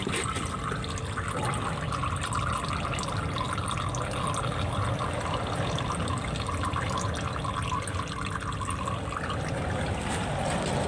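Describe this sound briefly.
Used gear oil trickling in a thin steady stream from a vehicle's drain hole into a metal drain pan of oil.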